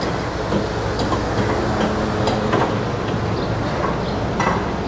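Scattered light clicks and taps of hand work around a car on a workshop lift, irregular and a few seconds apart, over a steady low hum.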